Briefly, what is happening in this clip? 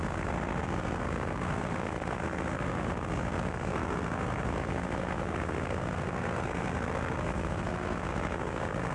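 Steady, even drone of a four-engine propeller flying boat in flight, its radial engines running at cruise without a break.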